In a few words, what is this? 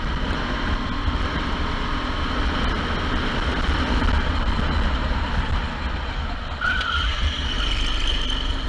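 go-kart engine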